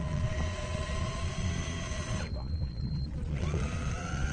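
Electric fishing reel winding in a deep-drop rig with a steady motor whine over a low rumble. The whine cuts out about two and a half seconds in and starts again about a second later, rising in pitch as it picks back up.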